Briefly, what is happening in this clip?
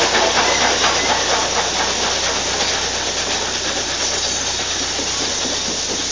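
Steam locomotive whistle blowing a series of long blasts with short toots between them, each blast sagging in pitch as it shuts off: the warning whistle for a grade crossing.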